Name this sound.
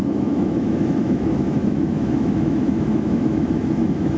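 space heater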